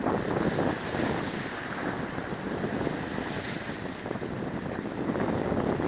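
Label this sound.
waves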